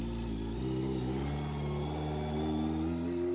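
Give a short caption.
Kawasaki Ninja ZX-25R's 250 cc inline-four running through an aftermarket racing exhaust: a steady, loud note.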